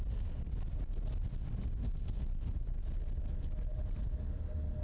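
Tram running along its track with a steady low rumble. A faint steady whine joins about four seconds in.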